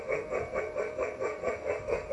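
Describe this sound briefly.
Sound from a toy electric train layout.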